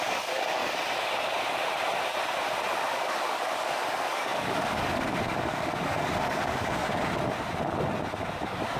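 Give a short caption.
Small surf washing steadily over a rocky black-sand shore, an even rush of water.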